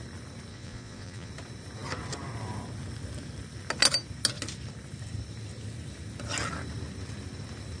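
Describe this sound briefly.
A ladle and a metal spatula stirring mung bean stew with shrimp in a frying pan, scraping and clinking against the pan again and again.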